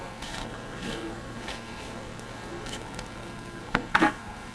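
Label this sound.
trowel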